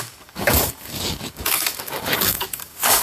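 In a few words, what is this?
wood chopping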